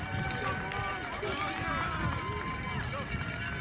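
Several young men's voices talking and calling out over one another in a team huddle, with no single voice standing out.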